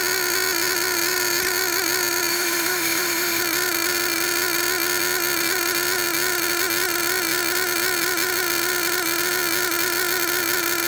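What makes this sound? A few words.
nitro engine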